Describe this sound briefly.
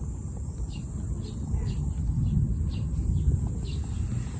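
Farmyard ambience.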